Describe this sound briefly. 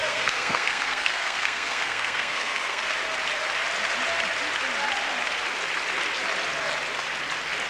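Church congregation applauding and cheering after a baptism by full immersion, with scattered shouts over the clapping.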